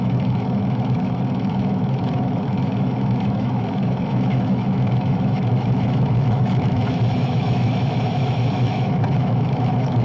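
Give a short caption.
Loud, steady traffic and riding noise heard from a bicycle-mounted camera, with engines and tyre hum.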